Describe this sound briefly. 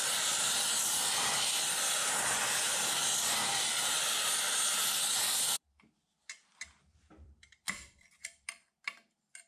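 Gas torch flame hissing steadily as it heats seized shafts in a cast-iron lathe quick-change gearbox.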